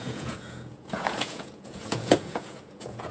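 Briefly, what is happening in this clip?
Paper rustling and crinkling as sheets and packing paper are handled out of a cardboard box, with scattered light taps and clicks.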